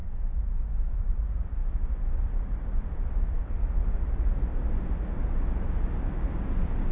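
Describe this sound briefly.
Soundtrack to an extreme slow-motion film of Strokkur geyser's eruption.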